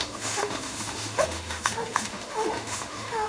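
Twelve-day-old Dalmatian puppies nursing, giving short high squeaks and whimpers now and then, over a steady low hum.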